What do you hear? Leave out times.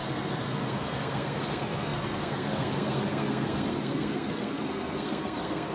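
Industrial water chiller (150,000–163,000 kcal/h chilled-water unit) running on test, its refrigeration compressors working: a steady, loud machinery drone with a constant low hum.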